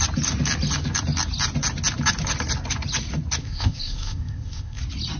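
Small ratchet wrench clicking in quick, uneven strokes while loosening a car battery terminal nut; the clicks thin out about three and a half seconds in.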